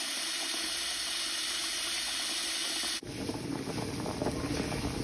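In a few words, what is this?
water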